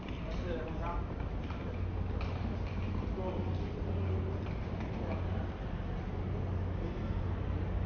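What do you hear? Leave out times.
Ambience of a busy, echoing bus terminal concourse: a steady low hum under indistinct voices of passing travellers.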